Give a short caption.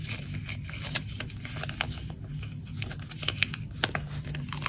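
Paper dollar bills rustling and crinkling as they are shuffled and straightened in the hands, with many scattered crisp little snaps.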